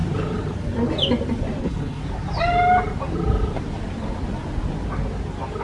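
Birds calling: short pitched notes at intervals and one longer call that bends in pitch about two and a half seconds in.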